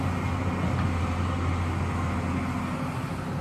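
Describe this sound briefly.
Hyundai crawler excavator's diesel engine running steadily while it digs and scrapes soil with its bucket.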